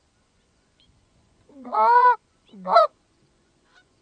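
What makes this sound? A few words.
goose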